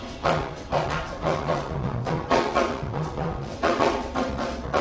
Budapest, Jazz Club, East Gipsy Band